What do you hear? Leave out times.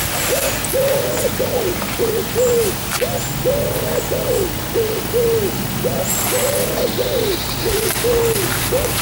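A dove cooing over and over in short phrases of two or three soft, low coos.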